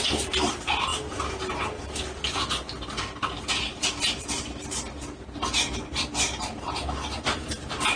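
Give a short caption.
Staffordshire Bull Terrier snuffling with its nose in the plastic hopper of an iFetch automatic ball launcher, making short, irregular bursts of breath noise.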